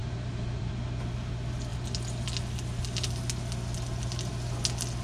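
Egg roll frying in hot canola oil in a frying pan: sparse crackling and popping starts about two seconds in and grows busier toward the end. A steady low hum runs underneath throughout.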